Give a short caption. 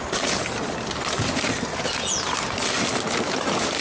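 Handfuls of moist potting soil being scooped up and dropped onto a plant's root ball in a plastic pot: repeated irregular crumbly rustling.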